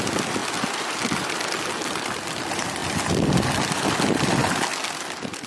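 A large flock of racing pigeons flying close overhead: a dense rushing flutter of many wingbeats with uneven surges. It fades out near the end.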